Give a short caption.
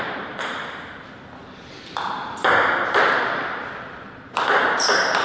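Table tennis rallies: the plastic ball clicking sharply on the table and off the paddles in quick exchanges, in several rallies with short lulls between points.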